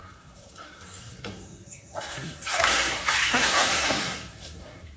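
Water splashing and sloshing for about two seconds in the middle, the loudest sound here, preceded by a few faint knocks.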